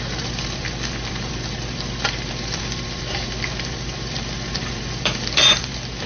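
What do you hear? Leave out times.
Diced chicken and cream of chicken soup sizzling gently in a nonstick skillet, with faint crackles.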